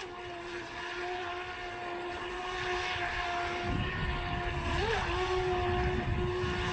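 WLToys WL912-A RC speed boat's 390 brushed electric motor whining at a steady high pitch while the boat turns tight circles at full lock. The whine grows slowly louder and its pitch wavers briefly twice, and a low rumble joins about halfway.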